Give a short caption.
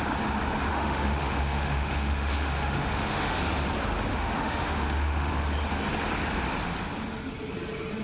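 Steady busy road traffic, with car, bus and truck engines and tyres.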